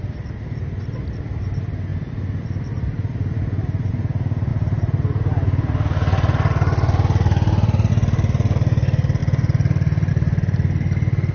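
A motor vehicle's engine rumbles low and grows steadily louder over several seconds, then holds. About six and a half seconds in there is a brief, louder rush of higher sound as it passes close.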